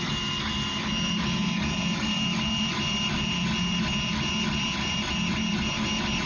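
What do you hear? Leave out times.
MD-6C large-format FDM 3D printer running a print: steady machine noise from its stepper motors and fans, with tones that change as the print head moves.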